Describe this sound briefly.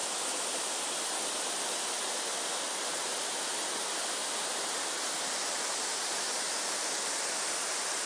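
Tall waterfall pouring down a rock face into a pool: a steady, even rush of water that does not change.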